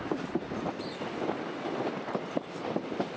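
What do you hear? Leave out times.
HST (InterCity 125) passenger train running on the rails.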